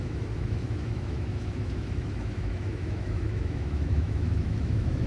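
Steady low rumble of outdoor ambient noise, a little louder in the last second or so.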